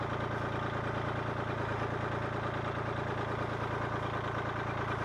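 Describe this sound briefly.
Tractor engine idling steadily, with an even low hum, while its front-loader forks lower a round plastic septic tank into the hole.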